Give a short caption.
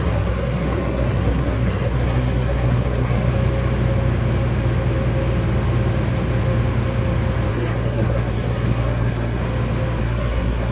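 Solaris Urbino 12 IV city bus under way, heard from inside: a steady drivetrain hum with a faint whine over a wash of tyre noise on a wet road.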